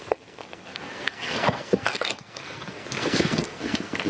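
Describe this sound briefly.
Pronghorn buck snorting.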